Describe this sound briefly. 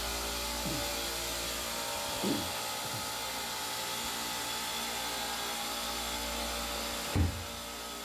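Refrigeration rack compressors running together after start-up, a steady mechanical hum with a hiss over it. A few short knocks.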